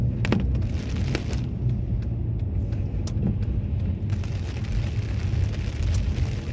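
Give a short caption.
Cabin noise of a Toyota Celsior driving on a rain-soaked road: a steady low rumble of tyres and engine, with short hissing splashes now and then.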